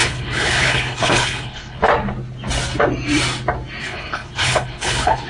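Irregular scuffing and rubbing noises, one or two a second, from someone moving about under a truck, over a steady low hum.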